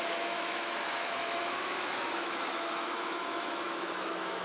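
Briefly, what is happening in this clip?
Ford TW-35 tractor's turbocharged six-cylinder diesel engine running steadily under load while pulling front- and rear-mounted ploughs.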